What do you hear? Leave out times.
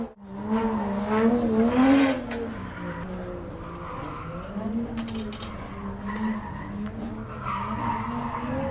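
A motor vehicle engine running, its pitch wavering up and down in light revs.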